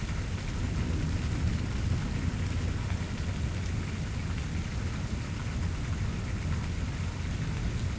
Waters Edge - Severe Warned Storm
A line of severe warned storms came across the metro in the evening which put us under a Sever Thunderstorm warning and a Tornado warning for the adjacent county. The outdoor warning sirens can be heard early in the recording for the Severe Thunderstorm warning and then later from the adjacent county for the tornado warning. Rainfall rates at the beginning of the storm were measured by my weather station at 8.6 inches per hour and we got about 1.25 inches in a half hour. Luckily we didn't get much wind so there was no damage.
Minnesota, United States, 11 May 2022, 20:00